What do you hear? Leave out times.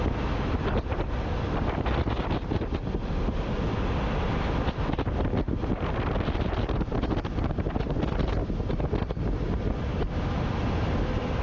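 Wind buffeting a microphone on the roof of a moving semi-truck cab, a steady rush mixed with the truck's road and engine noise.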